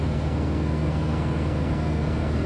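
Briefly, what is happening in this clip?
Single-engine light plane's engine and propeller droning steadily inside the cabin in flight, a low, even hum that does not change.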